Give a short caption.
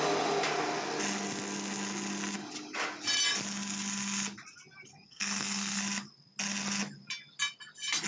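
Stick (arc) welding of steel scrollwork with an IGBT inverter welder.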